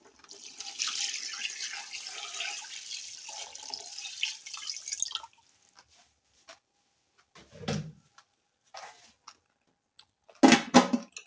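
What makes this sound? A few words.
pouring liquid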